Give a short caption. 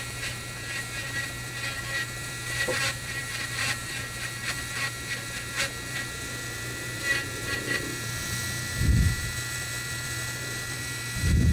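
Steady electrical hum and whine, with faint irregular scratching clicks from a pointed tool scraping residue off a graphics card's circuit board around its components.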